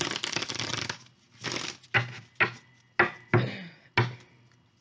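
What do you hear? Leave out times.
Tarot cards being shuffled by hand.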